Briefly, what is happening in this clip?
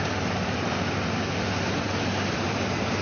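Bizon BS 110 combine harvester working under load as its six-row corn header cuts dry maize: a dense, steady rush of engine, threshing and stalk noise.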